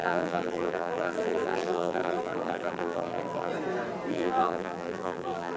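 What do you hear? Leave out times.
Indistinct chatter: many people talking at once, their voices overlapping with no single speaker standing out.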